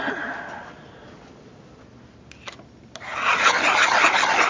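A pencil scratches across paper in the first second. About three seconds in, a hand-crank pencil sharpener starts grinding a wooden pencil with a steady rasp as its crank is turned.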